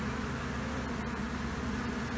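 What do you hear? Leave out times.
A swarm of bees buzzing, a steady hum of many bees flying around a baited hive box and the bush where they are gathered.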